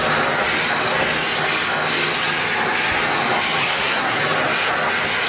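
Shark upright vacuum cleaner running, drawing air through its hose and wand: a loud, steady rushing noise with a faint motor hum beneath, the hiss shifting slightly as the nozzle is moved.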